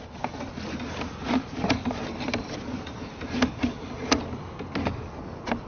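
Sewer inspection camera's push cable being fed by hand down the line, rubbing and scraping steadily with irregular clicks and knocks.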